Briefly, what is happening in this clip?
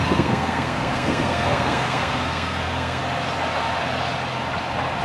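Diesel railcar engine (Kanto Railway KiHa 2400 series) revving up as the car pulls away.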